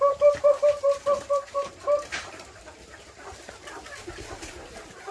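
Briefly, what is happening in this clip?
Chickens calling.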